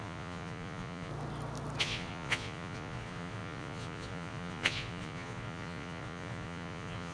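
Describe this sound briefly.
Log bonfire burning.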